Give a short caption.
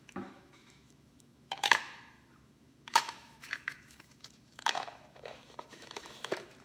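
Plastic and foil toy packaging being crinkled and torn open by hand: irregular sharp crackles and rustles.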